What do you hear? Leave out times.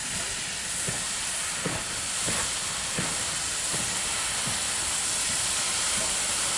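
GWR 'Large Prairie' 2-6-2T steam tank locomotive No.4160 working towards and past, its steam hiss and exhaust beats growing steadily louder as it approaches.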